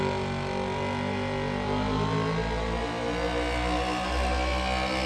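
Square-body pickup truck's engine running hard under full load while pulling a weight-transfer sled. The engine note holds fairly steady, with slight rises and falls in pitch.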